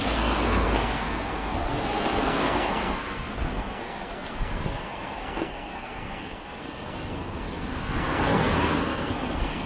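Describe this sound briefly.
Steady rush of wind and tyre noise from a mountain bike ride on wet roads, with vehicles swishing past several times.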